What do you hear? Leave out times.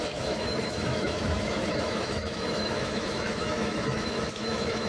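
Steady rush of water running from a bathroom tap into the sink, with a faint high whine over it.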